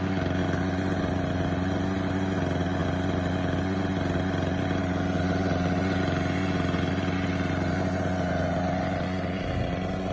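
Raptor 30 RC helicopter's small two-stroke glow (nitro) engine idling steadily while being run in on the ground, main rotor not yet turning. Its note shifts near the end.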